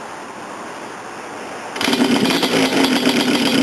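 Freshly rebuilt Yamaha Blaster ATV's single-cylinder two-stroke engine being kick-started on choke; it catches suddenly about halfway through and runs steadily at a fast idle.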